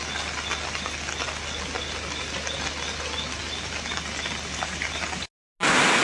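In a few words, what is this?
rain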